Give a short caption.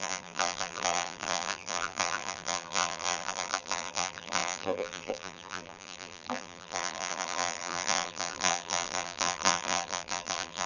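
Chickens pecking feed from a shallow feed tray.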